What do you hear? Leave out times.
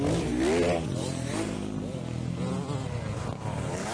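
Motocross dirt bike engines revving hard and easing off as the bikes climb and clear a dirt jump close by, the pitch rising and falling in quick surges.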